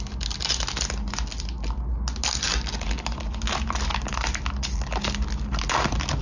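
Trading-card pack wrapper crinkling and cards rustling as they are handled, an irregular run of short crackles with the loudest about five and a half seconds in.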